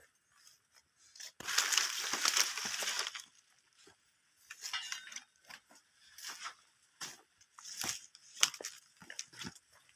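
Footsteps crunching through dry fallen palm fronds, with leafy undergrowth brushing past. A long burst of rustling comes about one and a half seconds in, then scattered crunching steps.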